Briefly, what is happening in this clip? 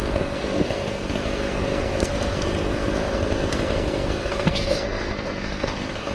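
Chainsaw running steadily for the whole stretch, its motor holding one even pitch.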